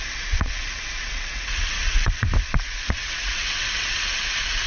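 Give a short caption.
Waterfall pouring close by.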